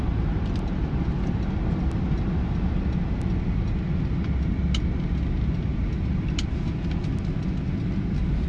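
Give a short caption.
Steady low rumble of a car driving, road and engine noise heard from inside the cabin, with a few faint clicks.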